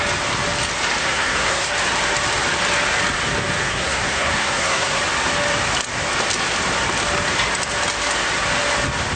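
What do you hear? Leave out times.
Steady rush of wind on the microphone with rattling from the Infusion rollercoaster train running along its track.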